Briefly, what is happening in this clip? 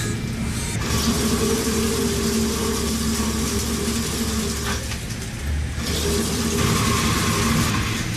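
WFL Millturn CNC machine running as it machines a steel crankshaft.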